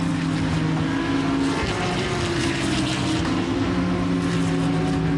Soundscapes > Urban
2024 GT3/4 races at brands hatch. Loud supercars constantly passing by. Commentators faintly heard.